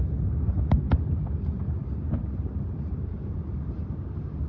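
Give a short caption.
Aerial fireworks shells bursting in sharp separate bangs.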